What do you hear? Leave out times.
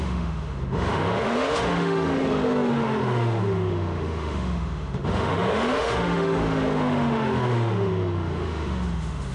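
Audi RS6 C8's twin-turbo 4.0-litre V8 running loud through an Akrapovic full exhaust with stage 2 tune.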